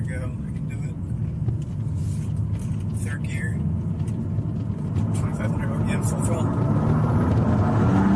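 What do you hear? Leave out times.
BMW F80 M3's twin-turbo S55 inline-six, fitted with Pure Turbos upgrade turbochargers and methanol injection, accelerating hard in third gear, heard from inside the cabin.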